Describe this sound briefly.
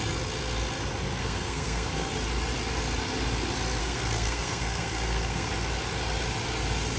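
Cat hydraulic excavator's diesel engine running steadily while it digs dry, clumpy soil.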